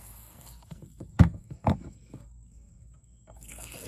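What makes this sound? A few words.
hose water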